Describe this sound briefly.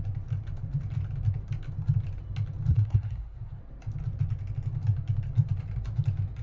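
Typing on a computer keyboard in quick runs of keystrokes, broken by a few short pauses.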